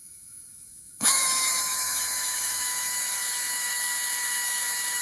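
Die grinder with a burr starting about a second in and running steadily, a hiss with a steady whine, as it grinds out the intake port in the cast-iron side housing of a Mazda RX-7 13B rotary engine.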